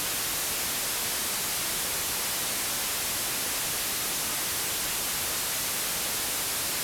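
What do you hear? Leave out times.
Loud, steady static hiss, even and unchanging, strongest in the high end.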